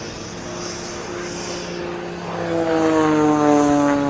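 Propeller-driven aerobatic monoplane, an Extra 300, with its piston engine and propeller droning overhead. About two seconds in, the sound grows louder and its pitch then slides slowly down as the plane pulls up into a steep climb.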